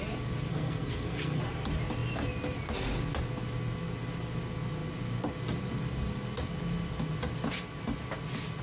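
A cloth wiping the bare glass of an LCD panel, clearing off leftover polarizer adhesive with alcohol: scattered light clicks and knocks, with a louder knock about two and a half seconds in, over a steady low hum.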